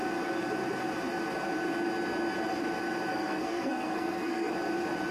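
XYZ 560HD CNC vertical machining centre roughing aluminium at high speed with a WNT CircleLine DLC-coated end mill: a steady whine of several held pitches over a constant rush of cutting noise, with no break.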